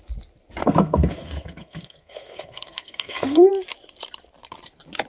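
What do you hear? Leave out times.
Tabletop handling noises: a few light knocks.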